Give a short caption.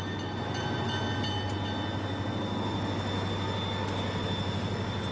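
Freight train led by a GP40-2 diesel locomotive moving slowly past: a steady, loud, low diesel rumble.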